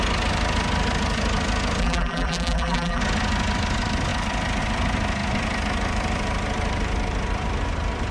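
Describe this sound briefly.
Massey Ferguson 165's 3.5-litre four-cylinder diesel engine idling steadily.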